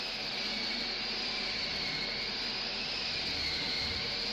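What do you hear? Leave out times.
Loud, steady machine noise, like a motor-driven blower, with a high whine that wavers slowly up and down in pitch.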